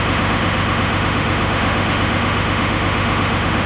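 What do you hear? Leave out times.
Paccar MX13 inline-six diesel engine running steadily at a constant speed.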